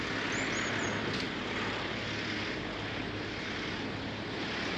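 Peterbilt 379's Cat C15 diesel engine running steadily, a constant drone with no change in pitch or level.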